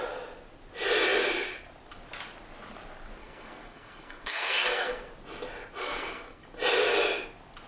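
A man breathing hard through his mouth from the strain of a heavy barbell set: about five forceful breaths, the loudest and sharpest about four and a half seconds in, with quiet pauses between.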